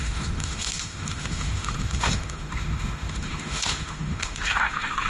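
Small twig campfire crackling, with a handful of sharp snaps and pops: a loud double snap about half a second in, others near the middle and about three and a half seconds in, and a quicker run of them near the end. A shallow stream runs steadily underneath.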